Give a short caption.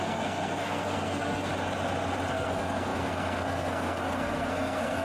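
Heavy diesel engines of 12-wheel dump trucks tipping their beds and a Komatsu bulldozer running together, their deep drone fading and returning several times.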